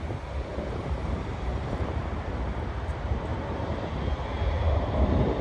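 Steady low jet rumble from a landing Boeing 777-300, with wind buffeting the microphone. The rumble swells about four and a half seconds in, along with a faint high whine.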